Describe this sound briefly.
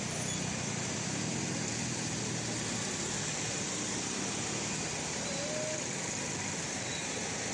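Heavy rain pouring onto a flooded street while motorcycles and cars drive through the standing water.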